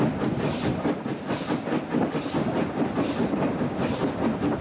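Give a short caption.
Steam locomotive working a train at speed, heard from a carriage window.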